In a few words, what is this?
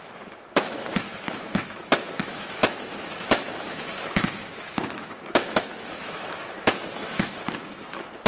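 firework cake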